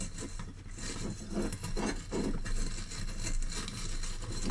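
Brass wire tip-cleaning wool scrunching and scraping as fingers push it into the plastic holder of a soldering iron stand: irregular scratchy rustles, a few louder ones about two seconds in.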